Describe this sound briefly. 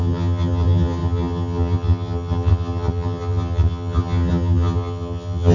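Floor-standing pedestal drill press running with a Forstner bit, boring a hole through a soft pine board.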